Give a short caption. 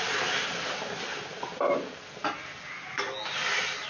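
Tadka for dal: hot oil and spices sizzling loudly in the pan, the sizzle slowly dying down.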